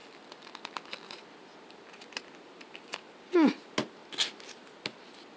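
Small plastic clicks and cloth rustles of action figures being handled and posed, with a short squeak about three and a half seconds in and a knock just after as a figure is set down on the table.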